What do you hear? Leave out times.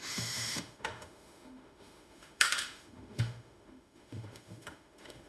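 Cordless drill/driver running in several bursts as it backs screws out of a metal amplifier chassis.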